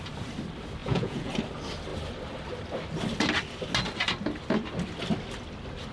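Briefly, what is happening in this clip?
Wind on the microphone and waves slapping against a drifting boat's hull, with irregular knocks and clatter as a heavy fish is reeled up on a conventional rod and reel.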